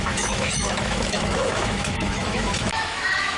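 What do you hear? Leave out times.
Inside the cabin of a Boeing 737-800 taxiing after landing: a steady hum from the idling engines, with scattered clicks and knocks and a murmur of passengers' voices.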